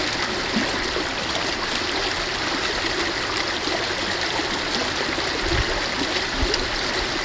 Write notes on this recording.
Binaural recording of one of the many irrigation canals you can find in the Andes valley of the river Aynín in Perú.